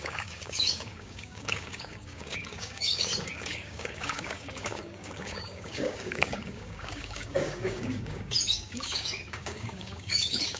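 Cloth bird-cage cover being kneaded and pressed down in a bucket of water: irregular splashes and sloshing as it is soaked through.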